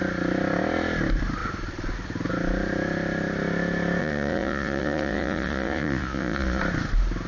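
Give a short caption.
Trail motorcycle engine running while the bike is ridden along a rough dirt track, its pitch rising and falling with the throttle. A few sharp thumps stand out.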